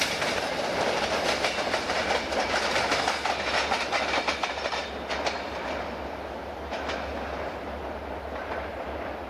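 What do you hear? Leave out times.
Multi-tone air horn of a Romanian Sulzer diesel-electric locomotive, CFR 65-1300-6, held as it approaches.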